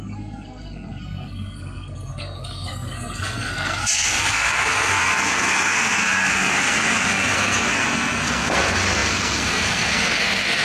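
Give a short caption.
Diesel trucks passing close by: an engine grows louder.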